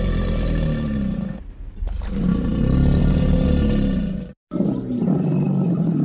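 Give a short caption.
Custom monster voice for a Zorgon, made by layering animal and monster recordings.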